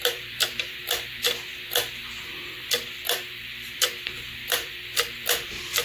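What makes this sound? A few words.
kettle switch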